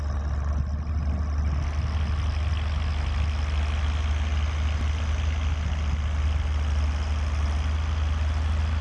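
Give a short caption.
International Harvester 955 tractor's diesel engine running steadily under load while pulling a plough.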